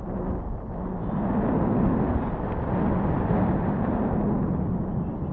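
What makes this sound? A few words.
wind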